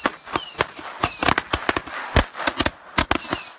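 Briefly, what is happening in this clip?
Fireworks going off.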